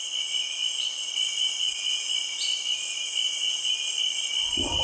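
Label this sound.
cricket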